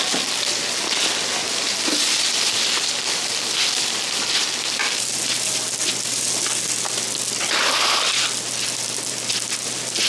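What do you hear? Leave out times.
Oil sizzling steadily as food fries, with scattered light clicks and knocks.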